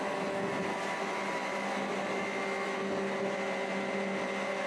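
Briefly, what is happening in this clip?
Blown-film extrusion machinery running: a steady electric-motor hum with several steady tones.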